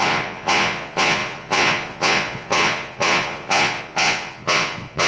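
Footsteps at a steady walking pace, about two a second, each a sharp thud with a short noisy tail.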